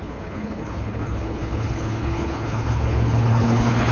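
An engine running with a steady low hum, getting louder near the end as it comes closer.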